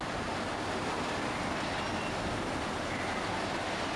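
Steady city street traffic noise: a low rumble of motorbikes, tuk-tuks and cars moving slowly along the road.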